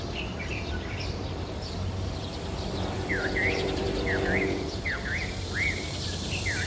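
A bird calling, with repeated short chirps that dip and rise in pitch, about two a second, starting about two and a half seconds in. Under it runs a steady low rumble of distant road traffic.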